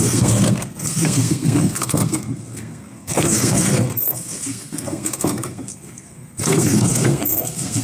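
Automatic cup-shaped mask headband welding machine running: a loud mechanical clatter of the conveyor fixtures and actuators that starts up abruptly three times, with two brief high-pitched squeals.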